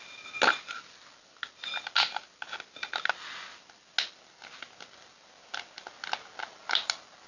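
Plastic lipstick tube being handled: a scatter of short, sharp clicks and small taps as its clear cap is pulled off and the red stick is twisted up. The two loudest clicks come under a second in and about two seconds in.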